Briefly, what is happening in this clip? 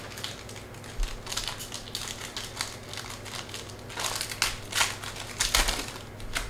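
Plastic crinkling and rustling in irregular bursts as trading cards are handled, slid into plastic sleeves and holders, and stacked.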